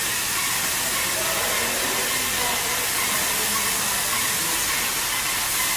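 Airless paint spray gun fed by a Putzmeister A 190 pump, spraying wall paint: a steady hiss.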